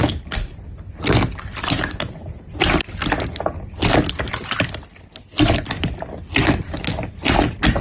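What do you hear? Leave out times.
Hands squishing and pressing slime: irregular wet squelches, pops and crackles.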